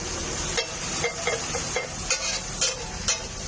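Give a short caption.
Metal spatula scraping and clacking on a flat iron tawa as chopped green capsicum fries in foaming butter.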